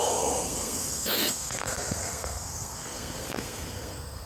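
A few sharp clicks and snaps in dry brush, with a short breath about a second in, over a steady high insect drone.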